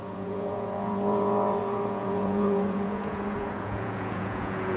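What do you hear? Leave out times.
A motor vehicle passing along the road.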